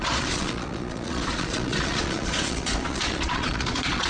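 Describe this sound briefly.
Scissors cutting paper: short, irregular snips as the blades close, with light rustling of the paper as it is turned.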